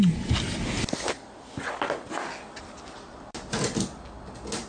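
Cardboard box being opened: a blade slitting packing tape and the cardboard scraping and knocking as it is handled, in a series of short separate sounds. A brief voice is heard right at the start.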